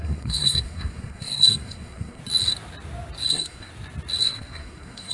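Ratchet wrench on a spark plug socket clicking in short bursts about once a second, one burst per back-swing, as a spark plug is worked loose. The clicking stops near the end.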